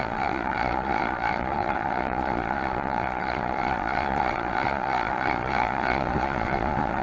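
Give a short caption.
Bicycle tyre rolling on asphalt, a steady noisy hum from the front wheel.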